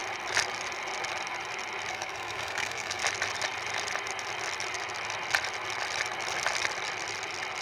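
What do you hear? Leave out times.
Wind and road noise on the camera microphone of a road bike riding at speed.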